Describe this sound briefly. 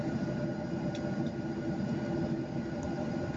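Cabin noise of a Boeing 737-700 on the move by the wing: its CFM56 turbofan engines hum steadily with a few fixed tones over a constant low rumble.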